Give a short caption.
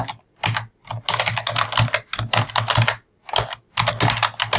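Typing on a computer keyboard to enter a web address.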